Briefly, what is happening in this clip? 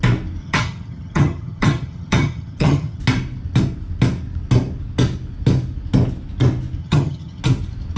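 A broad-bladed chopping knife striking and hewing the edge of a wooden board held upright on a bench, splitting off chips.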